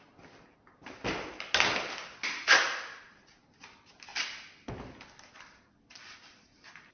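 Several knocks and scraping clatters, like things being handled, set down and dragged, the loudest about two and a half seconds in.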